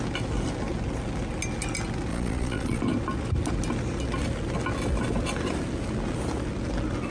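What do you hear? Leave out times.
Metal tongs and a lid lifter clinking and scraping against a cast iron Dutch oven lid loaded with hot charcoal briquettes.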